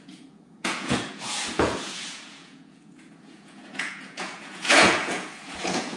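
Cardboard Funko Pop! boxes being handled and pulled out of a shipping case: rustling and scraping that starts suddenly about half a second in, with several knocks, the loudest about four and a half seconds in.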